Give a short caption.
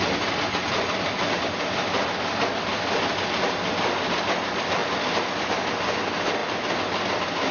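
Steady, dense din of heavy machinery at work: a Cat 330D L tracked excavator's diesel engine and hydraulics running as it digs among broken concrete, with no single knock or impact standing out.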